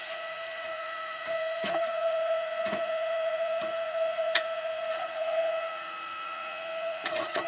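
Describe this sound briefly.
Split Fire 1165 electric log splitter running with a steady whine from its motor and pump, swelling at times as the ram pushes. Hickory shorts crack apart on the wedge, and split pieces knock onto the metal tray.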